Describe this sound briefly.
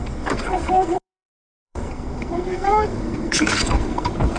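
A car's exterior door handle yanked and clicking sharply several times from outside, heard from inside the cabin, with a man's muffled shouting through the closed window.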